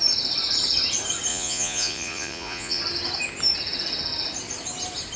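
Small birds chirping: high, trilled chirps about half a second long, repeating every second or so over a steady low background noise.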